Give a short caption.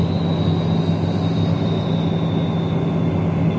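Diesel engines of a SANY excavator and a tipped dump truck running steadily, with thin, high metal squeals that drift in pitch as the excavator bucket scrapes soil out of the raised steel dump bed.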